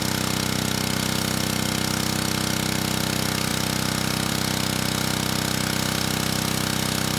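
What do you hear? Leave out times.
Honda GCV190 single-cylinder four-stroke engine on a pressure washer, running steadily with a regular pulsing beat. It is running on its own after being primed with 50:1 gas-oil mix in the cylinder.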